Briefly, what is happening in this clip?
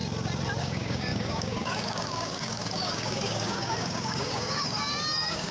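Helicopter rotor and engine drone from a low-flying helicopter under a crowd's loud chatter.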